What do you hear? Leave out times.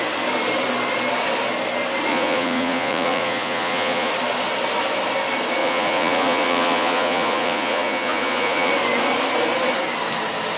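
A few scattered clicks and knocks.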